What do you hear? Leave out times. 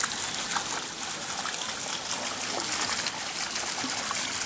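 Running water trickling and splashing steadily, a continuous rushing hiss with many small splashes.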